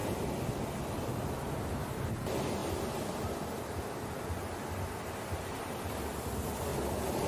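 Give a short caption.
Ocean surf.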